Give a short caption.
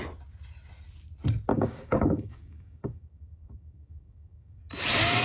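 Cordless drill boring countersunk holes in a plywood cross brace with a countersink bit.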